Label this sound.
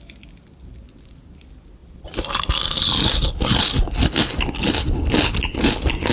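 chewing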